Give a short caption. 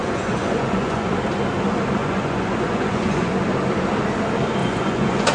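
Steady, even hiss with a low hum as spinach puree cooks in a pan on the stove.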